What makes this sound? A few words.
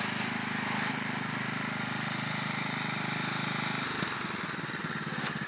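riding mower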